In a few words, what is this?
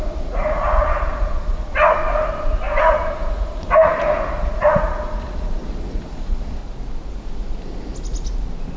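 beagle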